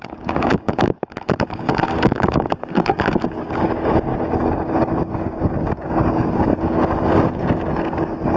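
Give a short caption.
Water rushing along a kayak hull and wind noise as the kayak is towed at about 20 mph, over the steady drone of the towing Gheenoe's small outboard motor.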